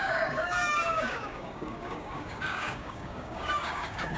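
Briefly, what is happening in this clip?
A flock of breeder chickens in a nest-box poultry house, clucking and calling over each other, with some longer drawn-out calls. Now and then a sharp knock is heard as the wooden nest-box boards are handled.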